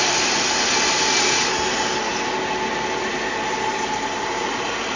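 Coffee vending machine dispensing into a paper cup: a steady machine hum with a loud hiss over it that drops away about one and a half seconds in.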